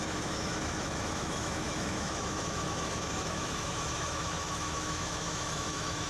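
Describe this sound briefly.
Fire trucks' diesel engines and water pumps running steadily while pumping water to the aerial ladder's stream: a loud, unbroken drone with a constant whine.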